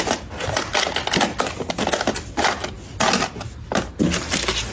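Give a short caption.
Plastic bottles, pouches and packets of toiletries being handled and set down. There are many quick clicks and taps and stretches of crinkling plastic wrapping.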